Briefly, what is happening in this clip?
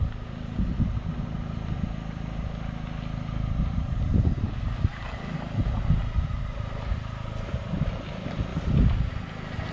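Off-road 4x4 engine running at low speed while the vehicle crawls over rough trail, with repeated knocks and thumps from the body and suspension.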